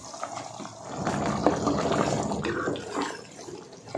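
Wooden spatula stirring thick chicken gravy in a steel pot, wet sloshing and squelching of the cooking liquid with a few short knocks and scrapes against the pot.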